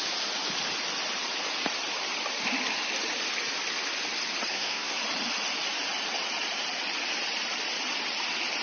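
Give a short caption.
Waterfall and stream water rushing steadily over rocks.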